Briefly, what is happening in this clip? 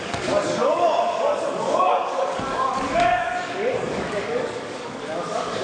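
Crowd and cornermen shouting over one another throughout, with occasional thumps from the grappling fighters on the canvas.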